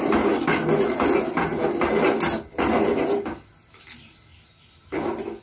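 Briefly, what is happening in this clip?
Steel ladle stirring rice and milk for kheer, scraping around a metal pan.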